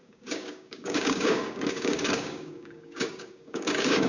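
Victor Series 2 adding machine being worked: keys clicked down to enter a number and the hand lever pulled, the adding and printing mechanism clattering in several bursts.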